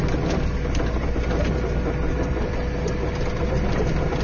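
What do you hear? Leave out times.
Semi-truck engine running low and steady, heard from inside the cab, with scattered rattles and knocks as the truck rolls slowly over a rough dirt road.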